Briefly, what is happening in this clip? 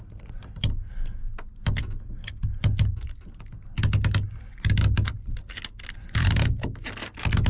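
Fingers picking and scraping at the edge of window tint film on a truck topper's side window, a quick run of clicks, knocks and scrapes.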